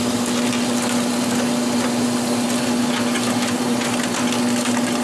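A steady low hum with light crinkling and crackling of aluminium foil as it is pulled back from a pan.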